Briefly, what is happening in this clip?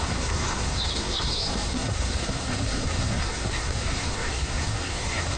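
Wild turkey gobbling.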